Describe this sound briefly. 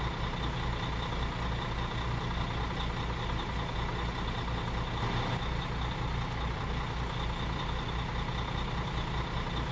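Heavy truck engine idling, a steady, even low throb with no change in speed.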